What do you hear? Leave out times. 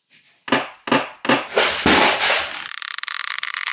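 Three sharp hammer blows.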